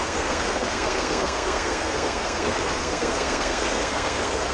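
River current rushing steadily over a shallow, riffled run, a constant even water noise.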